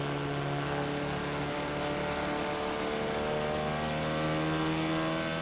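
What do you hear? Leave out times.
Four-cylinder engine of a vintage MG race car, heard from the cockpit under racing load.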